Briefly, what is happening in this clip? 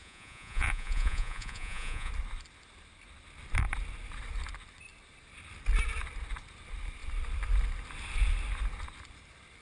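BMX bike ridden through a line of dirt jumps.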